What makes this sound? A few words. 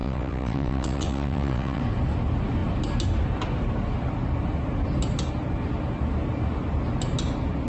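computer mouse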